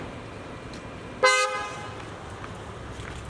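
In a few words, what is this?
car horn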